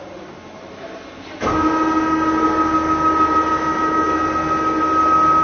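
Workshop machinery by a woodworking CNC router starts up suddenly about one and a half seconds in and runs steadily: a loud hum with a steady high whine over it.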